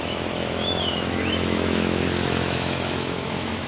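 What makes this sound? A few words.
vehicle engine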